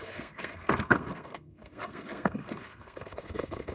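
Stiff cardstock pieces being pressed down, rubbed and shifted by hand against the craft board, a scraping rustle of card with a few sharp taps, the loudest about a second in.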